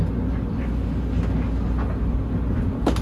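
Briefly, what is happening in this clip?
Banvil/Envirofan Silver Line industrial ceiling fan running: a steady low motor hum, with scattered sharp clicks and ticks at irregular intervals.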